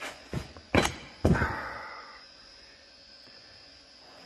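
Several knocks and thuds from handling an office chair with pliers. The two loudest come about one and one and a half seconds in, and the last leaves a short fading rustle.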